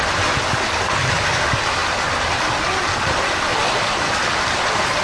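Steady rush of running water, with a few faint clicks over it.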